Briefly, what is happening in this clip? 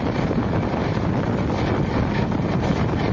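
Steady, loud running noise of an Indian express train's passenger coach at full speed, its wheels rumbling on the rails, with heavy wind buffeting the microphone from the open window.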